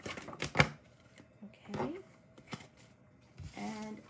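A deck of tarot cards being shuffled and handled: a quick run of sharp clicks and card snaps in the first second, then a few scattered taps as a card is drawn.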